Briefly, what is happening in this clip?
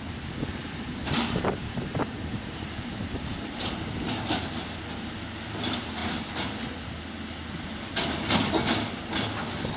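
SANY SY210 excavator's diesel engine running steadily, with the steel bucket clanking and scraping against broken stone in irregular knocks as it digs into the pile.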